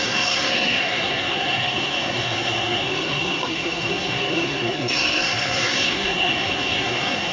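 Table saw running steadily, with its blade cutting a shallow groove in small walnut and maple boards fed over it with a paddle push block. Two short cutting passes, one at the start and one about four and a half seconds in, each about a second long.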